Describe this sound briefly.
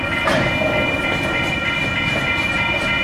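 Container freight wagons rolling past at speed, the wheels clattering over the rail joints with occasional sharp knocks, under a continuous rumble. Several steady high tones sound throughout, one of them pulsing, most likely the level crossing's warning bell ringing while the lights flash.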